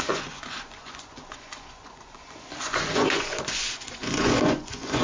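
A sheet of printer paper being handled and folded, with short rustles, scrapes and crackles as fingers slide over it and press a crease. A few faint ticks come near the start, and the paper sounds gather from about three seconds in.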